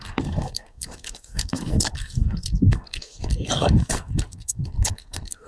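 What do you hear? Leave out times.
Footsteps crunching irregularly on gravelly, debris-strewn dirt as people walk.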